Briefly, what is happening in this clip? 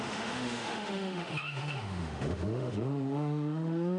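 Rally car engines running hard at full throttle, one car after another.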